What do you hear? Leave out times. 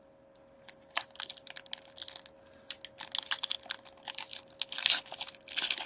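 A foil-wrapped trading card pack being crinkled and torn open by hand.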